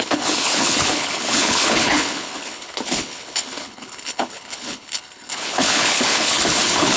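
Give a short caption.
A felled bamboo pole being pulled and hauled through a bamboo thicket: its leaves and branches rustle and swish in long stretches.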